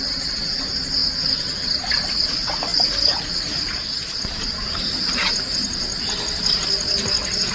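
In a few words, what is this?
insects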